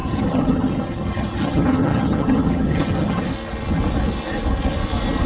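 Engine of a radio-controlled scale Piper Cub (L-4) model airplane, droning steadily as it flies overhead.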